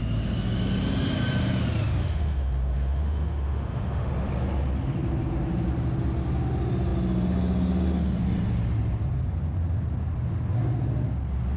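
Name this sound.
car engine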